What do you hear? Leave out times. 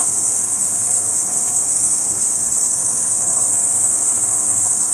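Steady, high-pitched drone of a cicada chorus, unbroken throughout.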